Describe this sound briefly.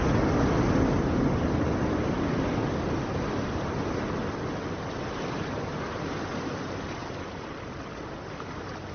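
Ocean surf on a beach.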